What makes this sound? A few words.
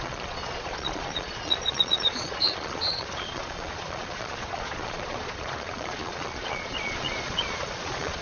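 ocean birds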